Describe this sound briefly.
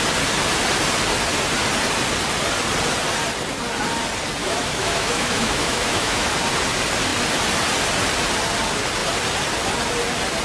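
Steady loud hiss, with faint voices of a crowd of devotees murmuring beneath it.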